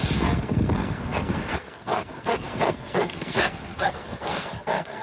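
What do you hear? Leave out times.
A Saint Bernard panting close by, a quick, even rhythm of breaths.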